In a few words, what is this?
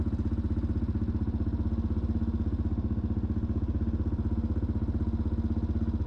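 quad engine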